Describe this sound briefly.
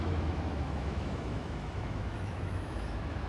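Street traffic: diesel engines of double-decker buses and cars running past, a steady low rumble.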